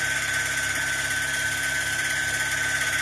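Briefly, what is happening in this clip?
Small petrol engine of a portable milking machine running steadily, driving its vacuum pump, with a steady high whine over the engine note.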